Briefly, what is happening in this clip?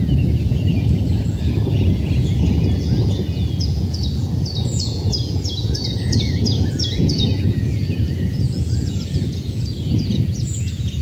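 Outdoor evening ambience: small birds chirping in quick repeated series over a steady low rumble that swells and fades.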